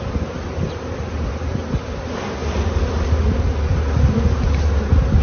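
Honeybees buzzing in a steady hum over an opened box hive's frames, with wind rumbling on the microphone, growing stronger from about halfway.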